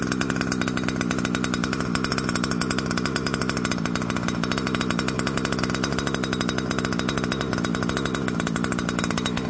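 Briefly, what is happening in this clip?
Small two-stroke gasoline engine of a 1/5-scale HSP RC truck idling steadily.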